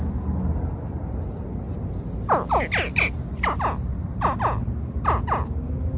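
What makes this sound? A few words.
alligator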